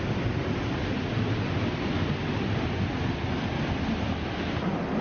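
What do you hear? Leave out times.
Fast-flowing river rushing over rocks in a ravine.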